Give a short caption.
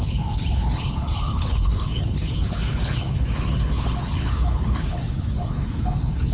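Outdoor ambience with a steady low rumble.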